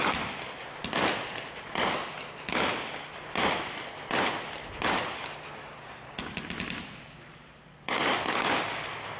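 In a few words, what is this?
fireworks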